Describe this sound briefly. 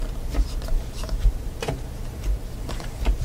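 Trading cards being flipped through by hand: irregular soft clicks and snaps of card stock as cards are slid off a stack, with a few sharper taps as cards are set down on the table.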